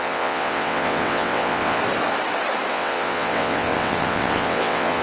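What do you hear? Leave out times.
Steady, even rushing of running water.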